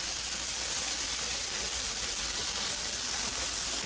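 Slices of beef skirt (chimasal) sizzling steadily on a tabletop grill tray, with one short click about four seconds in.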